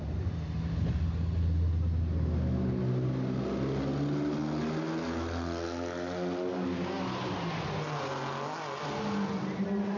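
Rally car engines revving hard as the cars accelerate past one after another, the engine note climbing in pitch several times.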